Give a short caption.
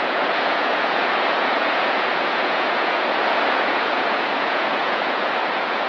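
Ocean surf, a steady even wash of waves with no single breaker standing out.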